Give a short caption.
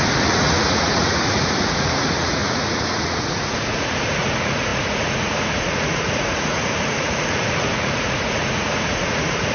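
Waterfall of glacial meltwater crashing through a rock gorge.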